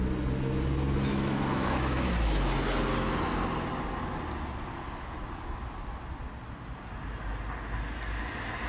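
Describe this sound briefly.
Road traffic.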